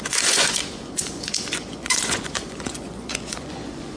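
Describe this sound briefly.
Foil wrapper of a trading-card pack being cut open and crinkled.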